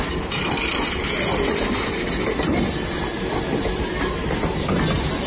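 Indian Railways sleeper-class passenger coaches rolling slowly past, with a steady rumble and repeated knocks of wheels over rail joints and points.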